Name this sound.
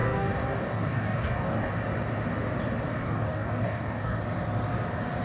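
locomotive horn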